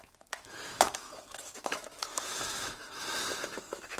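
A small cardboard box being handled and opened by hand: a few sharp taps and knocks, the clearest about a second in, then a couple of seconds of cardboard rustling and scraping.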